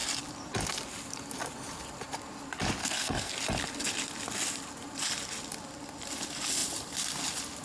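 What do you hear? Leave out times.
Machete chopping into a rotten log: sharp knocks at irregular intervals, with stretches of crunching and tearing as soft rotten wood and bark break away.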